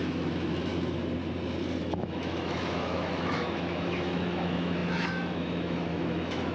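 Skid steer's diesel engine running steadily, with a few short knocks over it as a gate is lifted.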